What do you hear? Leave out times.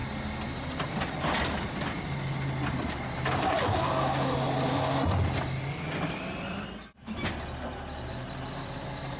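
Natural-gas automated side-loader garbage truck working its hydraulic arm: the engine runs raised with a steady high hydraulic whine while the arm grabs, lifts and dumps wheeled trash carts. Loud clanks and bangs come as carts are shaken at the top and set back down, in three lift-and-dump cycles.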